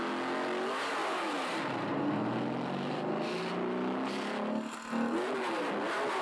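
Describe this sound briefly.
NASCAR stock car's V8 engine being revved, its pitch climbing and falling back over and over.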